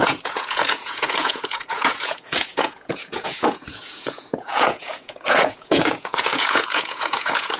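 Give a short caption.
Foil wrappers of 2017 Contenders Optic football card packs being torn open and crinkled by gloved hands, in irregular crackly bursts.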